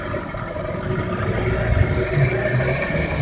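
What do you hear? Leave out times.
Glass-bottom boat's engine running steadily, with a few short knocks.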